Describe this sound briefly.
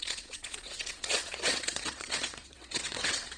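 Walkers crisp packet, a foil-lined plastic bag, crinkling and crackling as it is handled and pulled open by hand.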